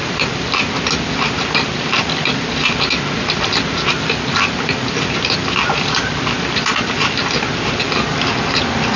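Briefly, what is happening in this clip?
A person chewing a big mouthful of kimbap, seaweed-wrapped rice rolls, with the mouth closed. The chewing is faint, with scattered small clicks and wet mouth noises that come in clusters.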